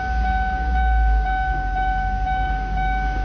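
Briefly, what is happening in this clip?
2002 Ford Thunderbird's 3.9-litre V8 idling, its revs settling down from a fast idle. A steady high-pitched tone runs over the engine sound.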